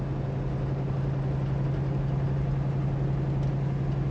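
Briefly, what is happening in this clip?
Semi truck's diesel engine droning steadily at highway cruise, with tyre and road noise, heard inside the cab.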